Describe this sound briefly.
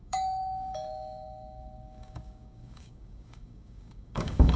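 Two-tone doorbell chime.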